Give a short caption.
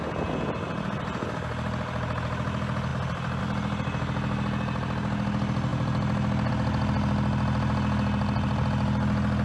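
Detroit Diesel 3-53 three-cylinder two-stroke diesel engine of a Michigan Clark BL700 backhoe loader running steadily.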